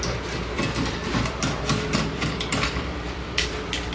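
Workshop noise: irregular light clicks and taps over a low steady hum.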